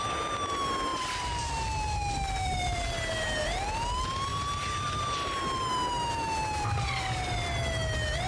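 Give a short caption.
Emergency alarm siren.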